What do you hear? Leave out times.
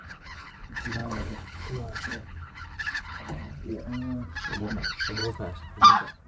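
Geese honking: a string of short honks.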